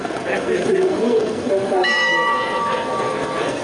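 A bell struck once at the racetrack about halfway through, ringing with several clear overtones and fading away over about two seconds.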